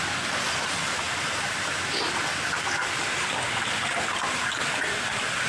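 Two dogs, a pit bull and a Siberian husky, eating and lapping from one stainless steel bowl: short, irregular wet clicks and smacks, more of them from about one and a half seconds in.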